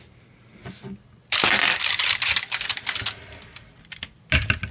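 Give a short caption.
Plastic Lego pieces being handled and knocked on a wooden table: scattered clicks.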